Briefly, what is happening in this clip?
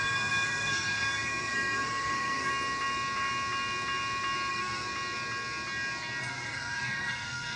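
Railroad grade-crossing bells ringing without a break with the crossing gates down, over a low rumble, as a Metra commuter train approaches.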